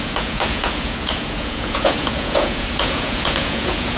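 Chalk tapping and clicking against a blackboard while writing: a dozen or so sharp, irregularly spaced clicks, a few a second.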